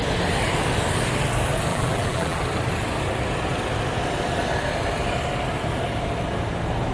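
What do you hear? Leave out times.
Steady city traffic: the hum of motorbikes and cars going by on the street.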